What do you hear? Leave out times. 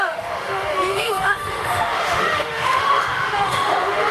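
Basketball being dribbled on a hardwood gym floor, repeated low thumps, under the constant talk and calls of spectators, all echoing in a large gymnasium.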